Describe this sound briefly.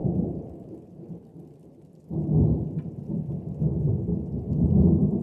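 Thunder.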